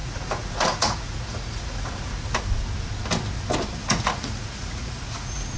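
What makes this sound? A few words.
ratchet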